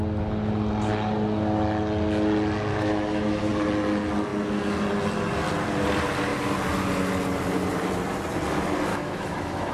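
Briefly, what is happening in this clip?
Two MD 500-type light helicopters flying past, their rotors and engines making a steady hum of several even tones.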